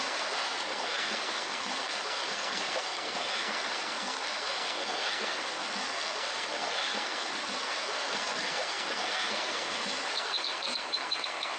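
Shallow river running steadily over stones. Near the end, a quick series of short, high peeps from a brood of ducklings.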